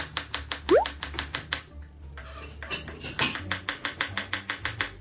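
Kitchen knife chopping quickly on a cutting board, about eight strokes a second, with a brief pause around the middle before it carries on. About half a second in, a short loud tone rises in pitch.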